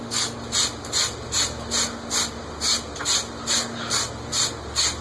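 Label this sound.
ticking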